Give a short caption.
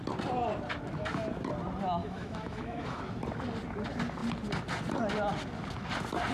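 Tennis ball struck by rackets during a rally on a clay court.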